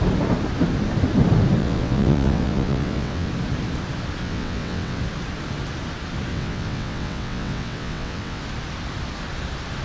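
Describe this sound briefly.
Thunderstorm: steady rain with rolls of thunder.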